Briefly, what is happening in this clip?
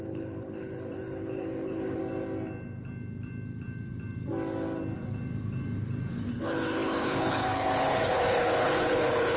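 A BNSF freight train led by an ES44C4 locomotive sounds its horn in several blasts at a grade crossing, with the crossing bell ringing. The last long blast is the loudest and drops in pitch as the locomotives pass.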